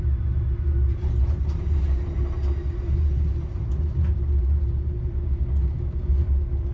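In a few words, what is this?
electric locomotive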